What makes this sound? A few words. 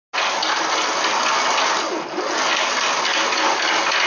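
CNC plasma table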